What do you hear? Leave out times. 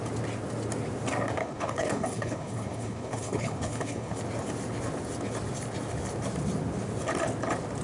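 Small ratchet clicking in short bursts, with metal tool clicks and clinks, as T25 Torx screws are backed out of the fuel filler neck housing, over a steady low hum.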